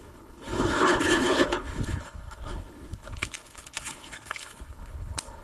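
A metal mesh dome cover scraping against the rim of a metal pan as it is lifted off, a rough rub lasting about a second. Lighter clicks and taps follow as foil trays are handled on the pan.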